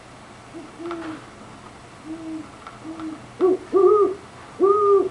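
Great horned owl hooting: a series of deep hoots starting about half a second in, the first three softer and spaced out, then four louder hoots in quicker succession.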